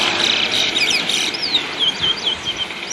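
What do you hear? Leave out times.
Caged songbird singing.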